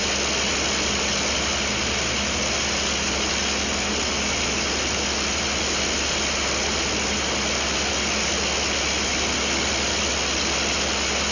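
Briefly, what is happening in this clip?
A Fairey Firefly's Rolls-Royce Griffon V12 piston engine idling steadily on the ground, its propeller turning, with a constant low, droning hum.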